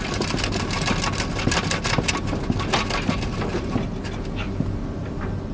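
A wheeled room-service trolley with a metal cloche rattling as it is pushed: a quick run of light clicks that dies away about four and a half seconds in.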